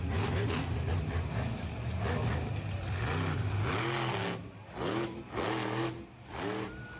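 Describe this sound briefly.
Monster truck engine revving hard, its pitch repeatedly rising and falling with the throttle.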